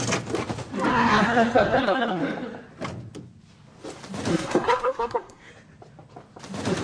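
Chickens squawking and flapping their wings in three loud bouts, about a second apart.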